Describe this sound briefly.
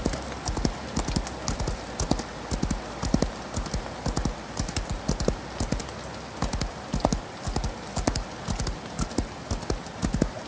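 A horse's hooves galloping, an even, unbroken rhythm of hoofbeats, over a steady hiss of rain.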